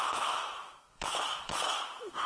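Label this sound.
gunshot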